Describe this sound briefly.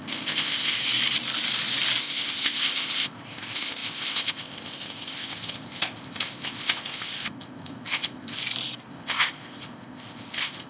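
Plastic poly mailer bag crinkling and rustling as it is handled and folded while packing an order, with small clicks and taps.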